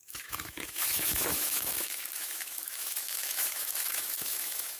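Loud crinkling and rubbing close to the microphone as the phone is handled with its lens covered. It is loudest about a second in, then settles into a steadier rustle.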